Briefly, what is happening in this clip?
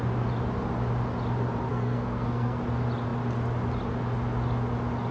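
A steady low mechanical hum at a railway platform.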